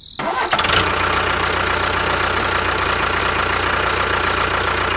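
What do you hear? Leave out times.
Steady engine-like running of a miniature tractor.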